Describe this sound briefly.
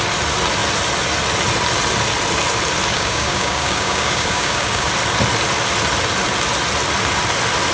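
Stir-fried vegetables sizzling gently in a frying pan: a steady, even hiss.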